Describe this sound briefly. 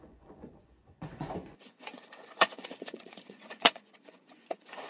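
Small items knocking and rustling as they are dropped into a handbag. After a cut, bedding rustles and soft taps sound as a bedspread is pulled straight and pillows are set in place.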